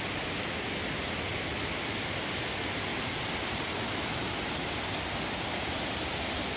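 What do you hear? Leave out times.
Waterfall cascading down a narrow rock gorge: a steady, loud rushing of white water.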